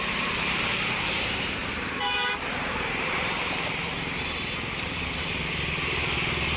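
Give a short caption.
Busy road traffic, with motorcycle and car engines running in a continuous din.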